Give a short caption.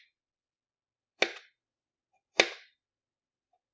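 Kinetic sand being sliced with a thin blade.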